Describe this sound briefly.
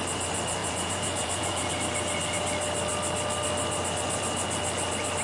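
Night insects calling: a steady high drone.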